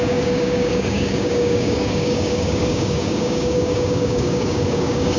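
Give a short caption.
VL80T electric locomotive moving slowly past: a steady whine over the rumble of its wheels and running gear.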